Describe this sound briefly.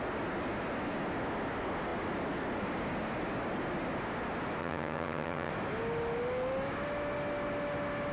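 Steady rush of wind and propeller noise picked up by a camera riding on a flying model aircraft.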